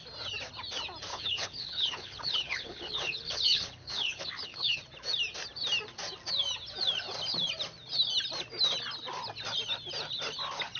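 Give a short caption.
A flock of chickens calling, with many short, high chirps overlapping throughout and frequent short clicks among them.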